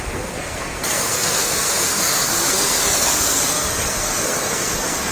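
Flood-swollen river rushing: a steady, even water noise that turns brighter and hissier suddenly about a second in.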